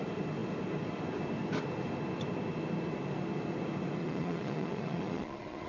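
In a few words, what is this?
metal clank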